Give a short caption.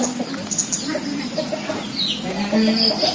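Chickens clucking, with runs of quick, high-pitched chirping.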